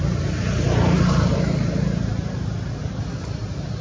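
A steady low motor drone that swells about a second in and then fades a little.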